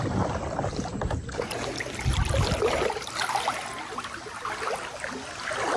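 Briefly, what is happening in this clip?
Kayak paddle dipping and splashing in the water.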